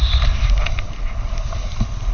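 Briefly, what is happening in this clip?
Wind buffeting an action camera's microphone as a snowboard rides through deep powder, with a low rushing rumble that swells and eases with each turn and a fainter hiss of the board through the snow.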